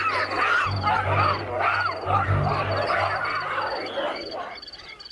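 A troop of baboons calling: many overlapping high squeals over low grunts. The calls fade out about four and a half seconds in.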